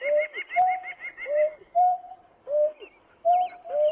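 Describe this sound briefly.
Greater painted-snipe giving its hooting call.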